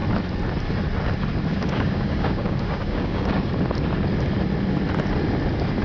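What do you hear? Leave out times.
Snowmobile engine and track running steadily at trail speed, with wind buffeting the microphone.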